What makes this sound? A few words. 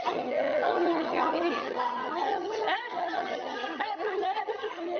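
crowd chatter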